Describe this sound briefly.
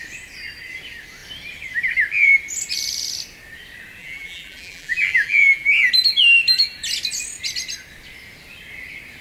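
Roe deer barking.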